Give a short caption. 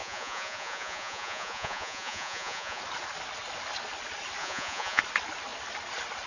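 Steady rush of running stream water.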